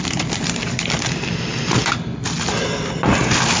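Clear plastic packaging wrap crinkling and rustling as it is handled and pushed aside, with a couple of sharper crackles or knocks, one a little before the halfway point and one near the end.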